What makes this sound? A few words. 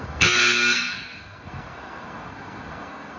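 car wash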